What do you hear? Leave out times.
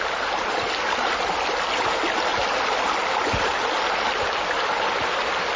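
Steady rushing, splashing water from a pool's waterfall wall.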